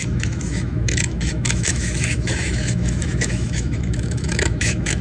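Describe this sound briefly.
Scissors cutting through folded paper: a long run of short snips with paper rustling between them.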